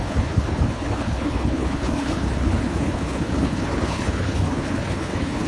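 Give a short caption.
Global M4 street sweeper running steadily as it sweeps the curb lane, a constant engine and broom noise.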